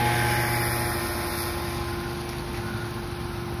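Peugeot 207 CC's retractable hardtop mechanism running as the roof begins to close and the boot lid lifts: a steady electro-hydraulic pump hum with constant low tones, easing slightly in level over the first two seconds.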